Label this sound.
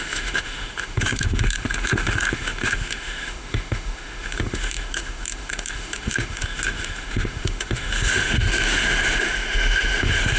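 snowboard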